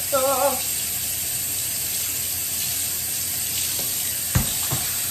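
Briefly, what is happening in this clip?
Kitchen tap running steadily into the sink while raw fish is rinsed by hand in a plastic bowl under the stream.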